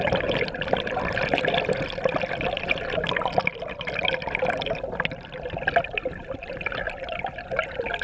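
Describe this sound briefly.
Water rushing and splashing along a kayak's hull, heard close to the water line as a dense, continuous wash with small crackling splashes throughout.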